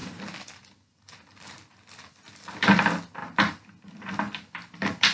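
Clear plastic zip-top bag rustling and crinkling as a hand rummages inside it among small plastic figures, with a few sharper crackles.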